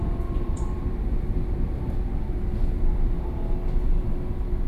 Hsinchu City, Taiwan - Local Train
from Zhubei Station to Hsinchu Station, on the train, Sony Pcm d50, Binaural recordings